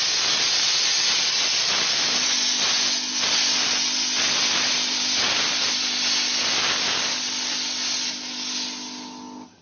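Steam cleaner's hand nozzle jetting steam onto a tiled floor: a loud, steady hiss. About two seconds in, a steady low hum from the unit joins it, and near the end the hiss fades and cuts off as the steam is shut off.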